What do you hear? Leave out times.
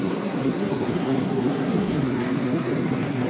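Steady hum of a walk-in cooler's refrigeration unit running.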